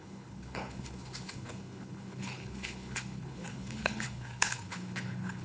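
Scissors cutting through a paper picture glued onto cardboard: a series of irregular sharp snips, with the loudest near the end, over a low steady hum.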